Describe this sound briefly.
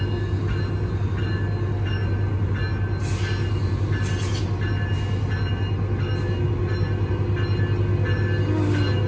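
Metrolink diesel locomotive running steadily as its train rolls slowly into the station and past.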